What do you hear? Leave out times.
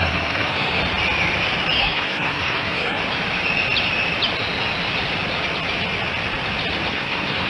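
Outdoor ambience.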